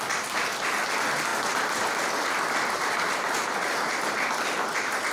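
Audience applauding: many hands clapping at once in a dense, steady spread of claps.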